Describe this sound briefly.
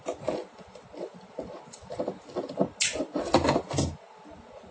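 Handling noise of a plastic wall switch and wires being worked by hand: irregular clicks, taps and rustles.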